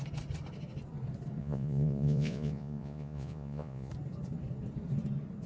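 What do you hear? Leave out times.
Fingers spreading and pressing cooked rice onto a sheet of dried seaweed for gimbap on a plastic cutting board.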